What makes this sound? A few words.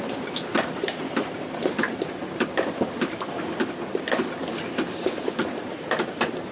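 clicks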